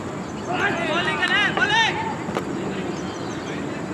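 Players' raised voices calling out on a cricket field for about a second and a half, with a short sharp click among them, over steady open-air background noise.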